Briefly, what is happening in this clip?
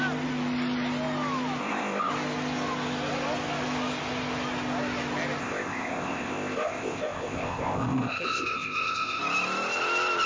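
Cars doing burnouts, among them a Chrysler 300 sedan: engines held at high revs with tires squealing on the pavement.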